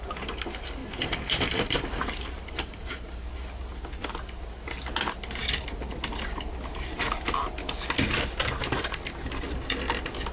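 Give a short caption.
Irregular light clicks, taps and rustles of fingers handling wires and a small circuit board in a plastic toy tank chassis.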